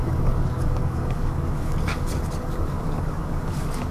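A steady low rumble, with a few faint scraping ticks from a plastic pry tool lifting a vinyl skin off the back of a phone, the clearest about two seconds in.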